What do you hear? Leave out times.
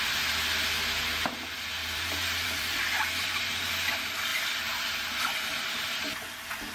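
Garlic mushrooms sizzling as they sauté in a stainless steel skillet, stirred with a wooden spatula that scrapes and taps against the pan.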